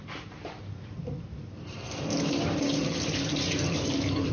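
Kitchen tap turned on about two seconds in, with water running steadily into the sink.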